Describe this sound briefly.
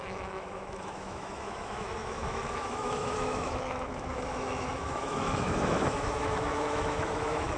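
Bafang BBSHD mid-drive e-bike motor whining under power.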